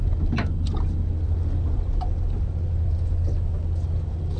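Boat's motor idling with a steady low hum, with a few light clicks and taps over it.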